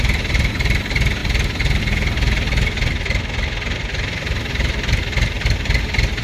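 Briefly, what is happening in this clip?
A crane's engine running steadily while it holds a heavy machine on its hook.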